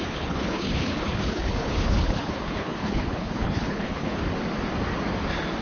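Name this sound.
rushing noise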